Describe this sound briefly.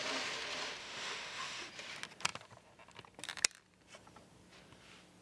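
Plastic model building on its base sheet being slid and turned across a workbench.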